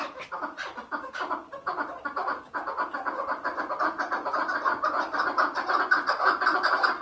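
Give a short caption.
Chukar partridge calling in the 'hıngırmacı' style.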